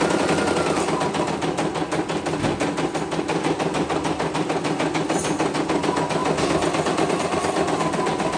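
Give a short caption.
CNY E900 portable embroidery machine stitching a design: a fast, steady needle clatter.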